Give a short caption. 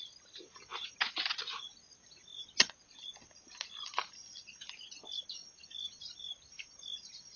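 Riverside insects and small chirping calls.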